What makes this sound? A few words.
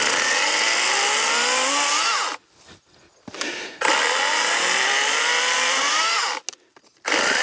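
electric chainsaw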